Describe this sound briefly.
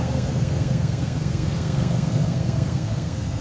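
Steady low rumble of a motor running, with a few faint clicks.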